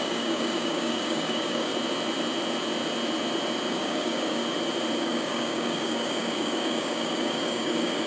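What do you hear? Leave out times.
Air-bearing sphere grinder running: the grinding-wheel spindle and the air-bearing workpiece spindle turn at high speed with a steady high-pitched whine and hiss while the wheel grinds a small sphere.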